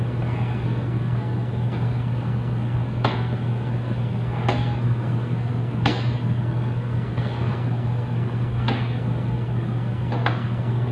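Two yellow plastic-plated dumbbells clinking together at the top of each overhead press, five sharp clicks about every one and a half seconds, over a steady low machinery hum.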